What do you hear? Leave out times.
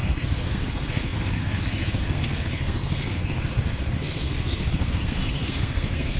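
Open-air rural ambience.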